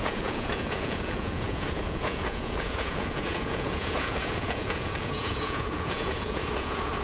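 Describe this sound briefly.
Freight cars of a long CN mixed freight train (autoracks, boxcars, covered hoppers) rolling past close by: a steady rumble with the wheels clicking over rail joints.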